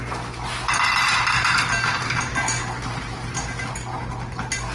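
Dry dog kibble poured from a plastic bag into stainless steel bowls: a dense rattle of pieces hitting the metal for about a second, starting about a second in, then a few scattered clinks.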